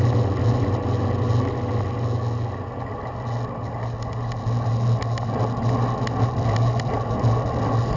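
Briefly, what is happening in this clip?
Loud, steady wind rumble and road noise on a bike-mounted GoPro Hero2 camera moving at riding speed.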